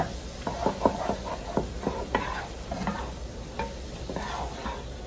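Wooden spoon stirring softened vegetables and flour in a pot, with irregular knocks and scrapes of the spoon against the pot as the flour is mixed in.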